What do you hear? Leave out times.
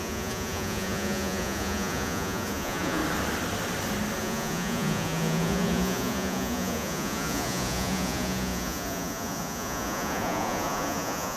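Road traffic passing by: vehicles go by one after another, each rising and fading away.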